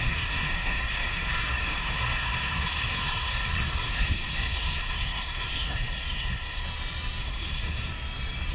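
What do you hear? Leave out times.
MJX F45 RC helicopter's stock electric motor and rotor whining steadily, several high tones sliding up and down in pitch as the throttle changes.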